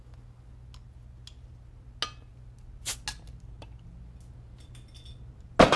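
Glass beer bottle being opened with a metal tool: a few light clinks of metal against the cap and glass, then a loud hissing pop as the cap comes off a little after five and a half seconds in.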